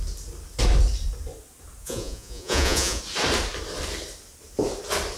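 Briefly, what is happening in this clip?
A package of sanding discs being handled and opened by hand: several short bursts of rustling packaging and knocks, with quiet gaps between them.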